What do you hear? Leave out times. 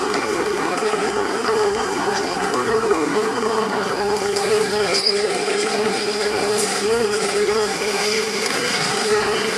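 Heavy industrial roller-chain drive running over a large sprocket, with its gear reducer: a loud, steady machine drone with a strong constant hum and a few faint clicks.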